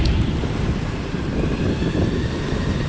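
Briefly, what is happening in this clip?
Wind buffeting the microphone and tyre noise on pavement while riding along a street, a steady low rumble.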